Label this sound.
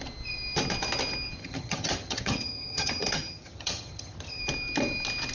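fire alarm panel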